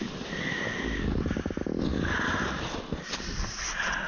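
Snowboard sliding over tracked snow: a continuous hiss and scrape from the board, with a brief rapid chattering rattle about one and a half seconds in.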